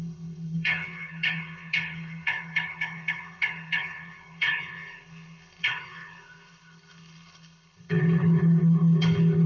Coop Himmelb(l)au railing test, Vienna
testing the metal railing on a Coop Himmelb(l)au building in Vienna
Vienna, Austria, 7 August 2011